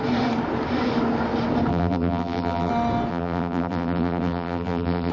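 Dualtron X2 electric scooter's dual hub motors whining steadily at low cruising speed, over a rumble of knobby tyres on a rough sandy dirt path.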